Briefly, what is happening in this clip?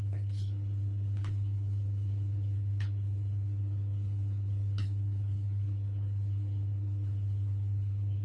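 A loud, steady low hum with a few faint overtones, unchanging throughout.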